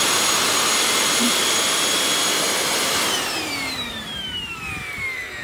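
Milwaukee cordless handheld vacuum running with a steady high whine while clearing metal chips from a freshly drilled hole. A little over halfway through it is switched off, and its pitch falls steadily as the motor spins down.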